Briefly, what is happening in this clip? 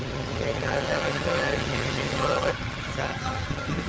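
Long-handled broom sweeping snow off a pavement, a rough scraping with several sharper strokes, with wind on the microphone.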